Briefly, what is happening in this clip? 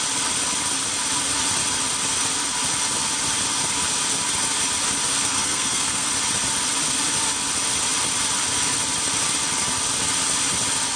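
Band sawmill running steadily: motor and band blade making an even machine noise with a constant high whine.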